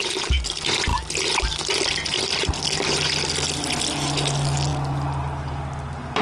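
Water poured in a steady stream into a stainless steel stockpot onto a bed of dandelion flowers, splashing as it lands. About five seconds in, the splashing dies down to a thinner trickle, and there is one sharp knock near the end.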